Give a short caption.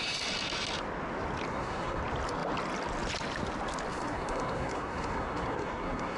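Steady rush of a shallow, rocky trout stream flowing.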